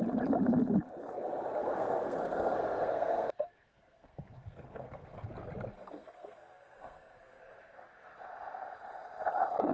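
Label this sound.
welding arc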